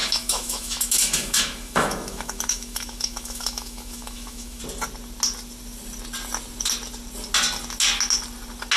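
Amazon parrot's claws and beak clicking and tapping on its cage tray as it steps along the rim and pecks at the floor: scattered sharp clicks in small clusters, the loudest near the end.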